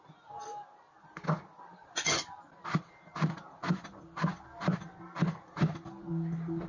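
Kitchen knife slicing eggplant into rounds on a wooden chopping board: a steady run of cuts starting about one and a half seconds in, roughly two a second, each ending in a knock on the wood. A short hiss sounds near the first cuts.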